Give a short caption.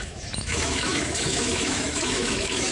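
Hand-milking: streams of milk squirting from the teats into a steel bucket, a steady liquid hissing and splashing.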